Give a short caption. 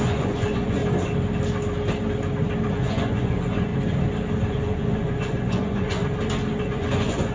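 A skipjack pole-and-line fishing vessel's engine drones steadily with a constant hum, over the rush of sea water along the hull.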